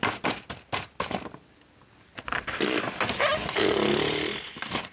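Handling noise of a toy figure pressed against the camera's microphone: a quick run of clicks and knocks, a short pause, then a louder rough rubbing noise with a brief voice-like sound near the end.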